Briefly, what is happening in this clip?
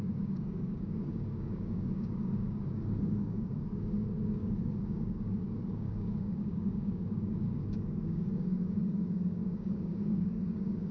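Mazda MX-5's engine running steadily under load with tyre and road noise, a low drone heard from inside the cabin.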